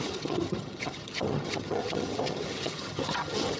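Irregular knocks and taps of gimbap-making on a cutting board, about half a dozen, the sharpest about half a second in and near the end.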